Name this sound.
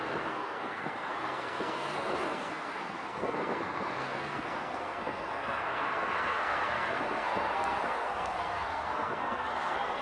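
jet engine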